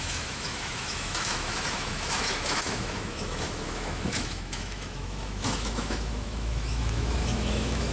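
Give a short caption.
CC 206 diesel-electric locomotive hauling a passenger train on the approach.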